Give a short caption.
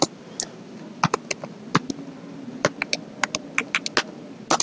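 Computer keyboard typing: about twenty short, irregular key clicks as a line of text is typed out.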